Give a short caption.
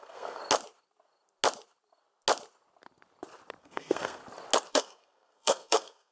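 Glock 17 9mm pistol fired in rapid strings of many shots, mostly quick pairs, with short pauses between groups.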